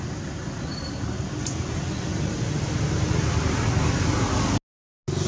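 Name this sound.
background noise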